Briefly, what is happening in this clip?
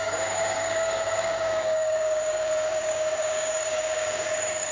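Loaded diesel trucks climbing a wet hill road one after another, among them a Mitsubishi Fuso and a Hino box truck, engines working under load.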